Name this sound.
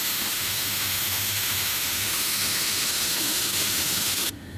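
walnut, tap water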